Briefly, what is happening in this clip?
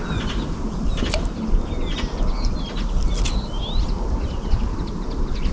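Songbirds chirping and calling faintly over a low background rumble.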